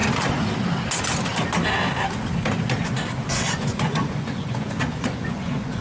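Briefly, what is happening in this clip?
A 7¼ inch gauge miniature railway train running along the track behind its diesel locomotive: a steady low engine rumble with the wheels rattling and clicking over the rails many times throughout.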